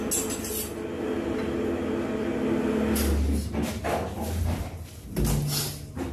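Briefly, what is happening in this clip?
Knocks and clinks of cooking utensils and dishes being handled, over a steady low hum.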